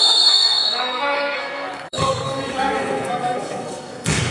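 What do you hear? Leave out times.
Players and spectators shouting in an echoing gymnasium during a basketball game, with a basketball bouncing on the hardwood.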